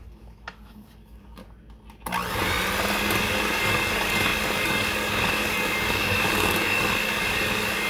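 Hamilton Beach electric hand mixer switched on about two seconds in, then running steadily with a constant whine as its beaters whip butter and icing sugar into buttercream. A few faint clicks come before it starts.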